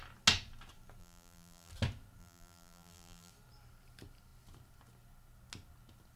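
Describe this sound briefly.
Trading cards being handled and sorted.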